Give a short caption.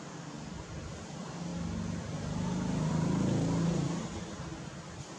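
Steady outdoor background noise.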